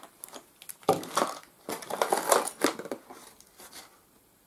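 Plastic and paper packaging crinkling and rustling in irregular bursts, with a few light taps, as small craft tools are pulled out of a paper pouch; it dies away near the end.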